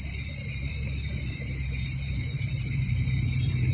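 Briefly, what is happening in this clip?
Insects trilling steadily at a high pitch in the open countryside, unbroken throughout.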